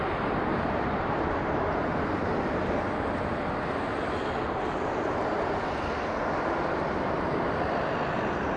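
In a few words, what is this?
jet engine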